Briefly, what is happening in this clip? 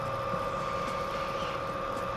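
Electric motor and gear drive of a Hata Tekkosho KP55 sugar-coating pan running, a steady whine over a low hum.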